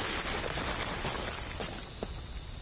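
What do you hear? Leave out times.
Japanese bush katydid (umaoi, Hexacentrus) singing at night.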